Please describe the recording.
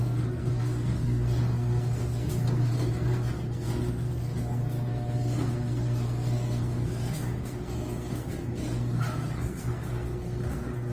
Sound effects > Other mechanisms, engines, machines
Garage Door (Closing)
My house's garage door closing for about 15.5 seconds.
garage, shutters, overhead, house, door